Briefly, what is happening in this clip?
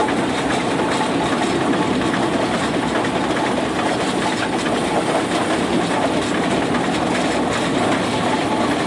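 Rumely steam traction engine's whistle blowing.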